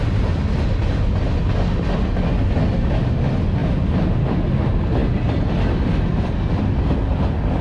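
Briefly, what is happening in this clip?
CSX freight train's cars (covered hoppers, a tank car and boxcars) rolling past close by: a steady, loud rumble of steel wheels on the rails with faint wheel clicks.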